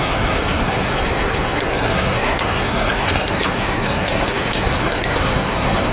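A steady high-pitched insect trill, as of crickets, over a low even hiss, with scattered sharp ticks, the loudest about two and a half seconds in.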